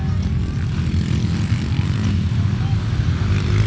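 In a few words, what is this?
motorcycle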